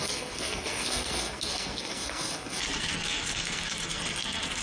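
A small dog's claws and a person's footsteps making faint clicks on a tiled floor. About three seconds in, this gives way to a kitchen tap running a steady stream of water into a colander of salad greens.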